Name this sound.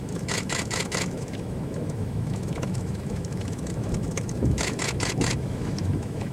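camera shutter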